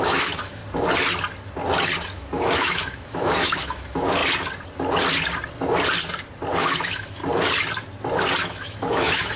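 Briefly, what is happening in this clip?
Mueller Energy 8 kg top-load washing machine agitating a small load of white clothes in water.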